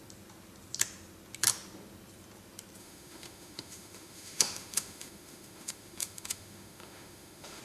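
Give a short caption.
Clear cellophane tape being lifted, shifted and pressed down by fingers to realign a strain gauge: scattered sharp clicks and crackles at irregular intervals.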